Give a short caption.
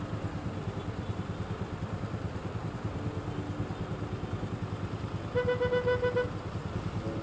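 Motorcycle engine idling steadily in stopped traffic.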